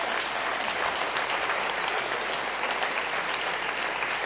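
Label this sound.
applause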